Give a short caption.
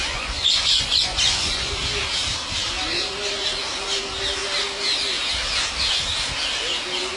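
A large feeding flock of rose-ringed parakeets squawking, a dense unbroken chorus of high-pitched calls.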